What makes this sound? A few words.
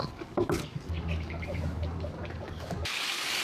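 frying fish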